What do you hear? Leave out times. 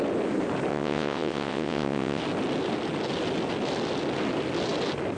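Steady rush of sea surf mixed with wind noise on the microphone.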